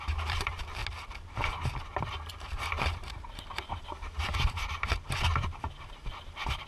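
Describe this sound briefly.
Mountain bike ridden over a bumpy dirt trail: steady wind noise on the mic, with frequent clicks and rattles from the bike jolting over the ground.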